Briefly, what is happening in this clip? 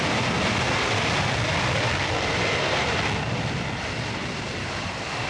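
Lockheed F-104 Starfighter jet engines running on the runway.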